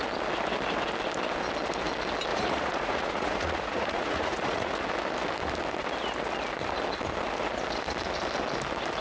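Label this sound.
rain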